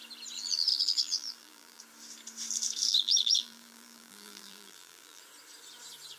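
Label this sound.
black redstart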